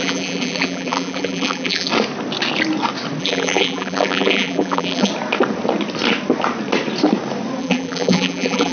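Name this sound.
chewing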